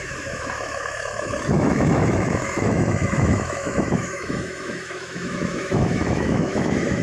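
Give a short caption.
John Deere 4WD tractor's diesel engine running under load, pulling a rotavator through a flooded, muddy field.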